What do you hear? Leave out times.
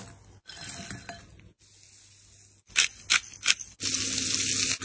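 A string of short food-preparation sounds, cut one after another.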